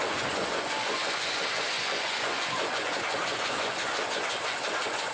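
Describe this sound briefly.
Spinning roller coaster car being hauled up the chain lift hill: the lift chain and car wheels make a steady, fast mechanical clatter.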